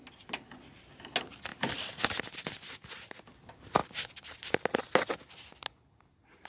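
Irregular clicks, taps and rustles of hands handling a plastic OBD2 connector and a handheld scan tool with its cable. The sounds stop about six seconds in.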